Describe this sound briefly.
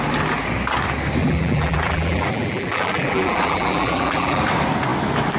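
Heavy diesel dump truck towing a flatbed trailer loaded with a backhoe, its engine running as it pulls away.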